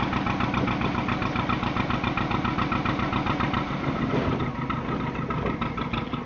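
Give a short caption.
Narrowboat's two-cylinder National 2DM diesel engine running with a steady, even beat.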